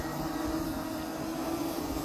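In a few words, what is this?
go-kart engine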